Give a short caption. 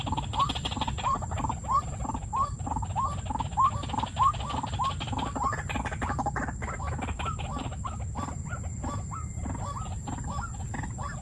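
White-breasted waterhen calling.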